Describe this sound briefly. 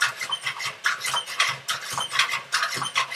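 NAO humanoid robot walking.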